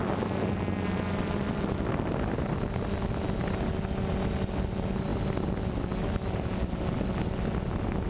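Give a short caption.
DJI quadcopter drone's motors and propellers buzzing steadily, picked up by the drone's own onboard microphone.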